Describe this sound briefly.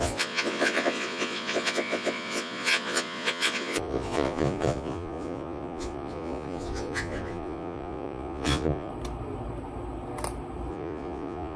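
Santoku knife chopping garlic on a plastic cutting board, a run of quick taps with a few louder knocks.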